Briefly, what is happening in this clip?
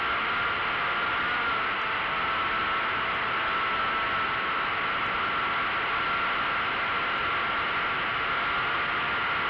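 Model airplane's motor and propeller in flight, recorded from a camera on the plane: a loud steady whine over a rush of wind noise.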